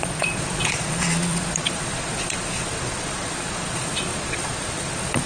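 Burmese star tortoise biting into chopped leafy greens: irregular sharp, crisp clicks, about a dozen, most of them in the first half and one more near the end.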